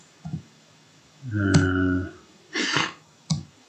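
A few scattered keystrokes on a computer keyboard while typing code, with a short low hum about halfway through and a breathy noise just after.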